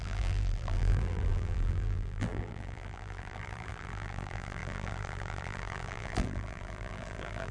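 Daihatsu Taft GT F70's diesel engine running: a loud low surge in the first two seconds or so, then settling into a steady idle. Two sharp knocks, one about two and a half seconds in and one near the end.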